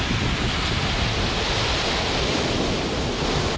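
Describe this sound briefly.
Wind buffeting the microphone with a steady low rumble, over ocean surf breaking and washing up the beach.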